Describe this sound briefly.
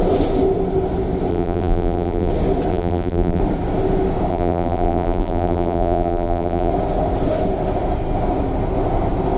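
Inside a carriage of an MTR Tung Chung Line CAF train running at steady speed: a continuous rumble of wheels on track under a steady electric hum, with a few faint clicks.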